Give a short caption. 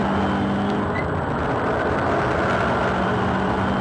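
Subaru WRX STI (VAB) with a boost-up EJ20 turbocharged flat-four, its engine running steadily as the car laps a circuit, heard from inside the cabin.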